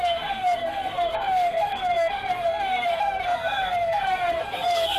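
Siren sounding in a fast repeating pattern, each tone sliding down in pitch about twice a second. Faint voices rise under it near the end.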